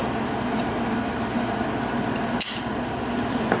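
Steady room noise with faint handling sounds of folding knives being moved: a light click just after the start and a brief brushing sound about two and a half seconds in.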